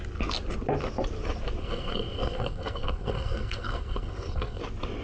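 Close-up chewing of rotisserie chicken and lettuce, with scattered crunches and wet mouth clicks.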